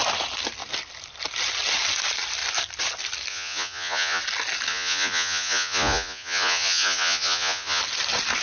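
Plastic bubble wrap crinkling and rustling as a small package is unwrapped by hand, with a dull knock about six seconds in.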